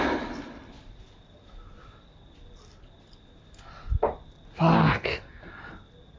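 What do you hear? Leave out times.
Steel-tip darts striking a Winmau Blade bristle dartboard.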